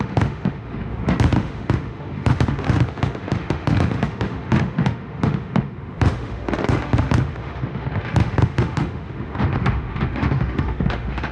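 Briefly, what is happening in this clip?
Loud, continuous fireworks barrage.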